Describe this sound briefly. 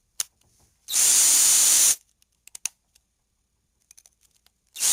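Power drill with a 1/16-inch bit drilling small holes through a thin wooden fingerboard deck.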